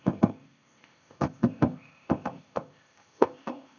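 Fingers knocking on the steel body panels of a 1994 Suzuki Katana GX, about a dozen raps in quick twos and threes, each with a short ring. The knocks sound the panels out as bare sheet metal all round.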